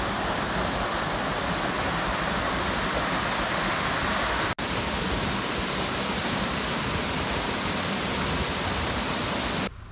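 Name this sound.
waterfall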